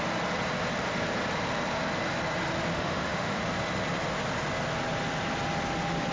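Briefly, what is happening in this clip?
Vactor GRV-2 glycol recovery truck's vacuum system running, its Cat 3406 auxiliary diesel driving the blower while the pick-up head sucks water off wet pavement. It makes a loud, steady, even rush of air and engine noise with no breaks.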